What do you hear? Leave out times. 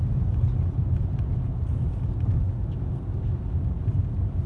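Steady low rumble of road and engine noise inside a car's cabin at expressway speed.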